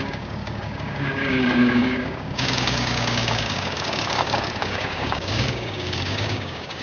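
Ford 300 cubic-inch straight-six idling in a Jeep J-10 while the steering is turned. The power steering pump moans for about a second, with air in the system. Partway through the sound changes abruptly to the engine idling as heard from outside the truck.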